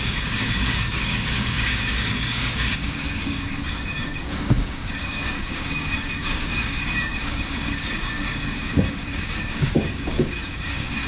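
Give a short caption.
A steady mechanical rattle and hum runs throughout. A few short thuds stand out against it as small square hay bales are thrown and stacked.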